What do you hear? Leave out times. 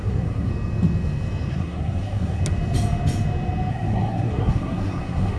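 Class 376 Electrostar electric multiple unit heard from inside the carriage while running: a steady low rumble with a faint steady whine.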